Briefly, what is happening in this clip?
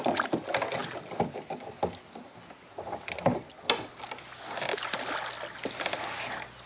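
A hooked channel catfish thrashing at the surface beside a kayak, making irregular splashes.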